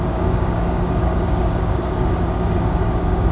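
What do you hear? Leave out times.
Steady low hum and hiss of room noise.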